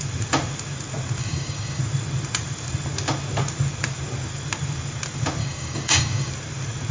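Logs burning in a wood stove's firebox, crackling with scattered sharp pops at irregular intervals, one much louder pop about six seconds in, over a low steady hum.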